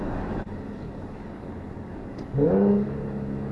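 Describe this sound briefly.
Nissan 370Z's 3.7-litre V6 with a custom exhaust, heard from inside the cabin while cruising: a steady engine drone over road noise. The engine pitch rises a few times under acceleration.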